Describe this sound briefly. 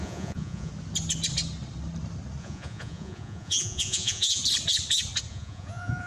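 Animal calls.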